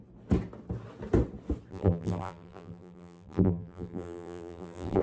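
A cardboard box being opened and its packaging handled: a string of separate knocks, scrapes and rustles of cardboard and paper, the loudest one near the end.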